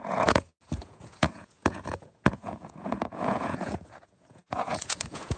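Handling noise from a phone being picked up and moved about: a quick run of sharp knocks and scuffs with short bursts of rustling rubbing on the microphone.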